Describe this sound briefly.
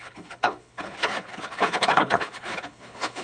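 Irregular scrubbing and scraping against the sheet metal inside a car door as rust converter is worked onto surface rust, with a few small clicks.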